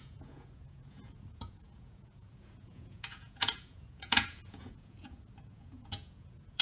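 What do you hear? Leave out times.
Scattered metallic clicks, taps and scrapes as a hex key turns bolts and the button press frame is handled on its base plate.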